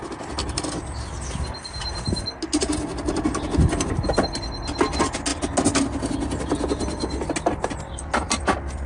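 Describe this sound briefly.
Irregular clicks, taps and knocks of hands handling wiring and plastic parts on a wall-mounted alarm control panel.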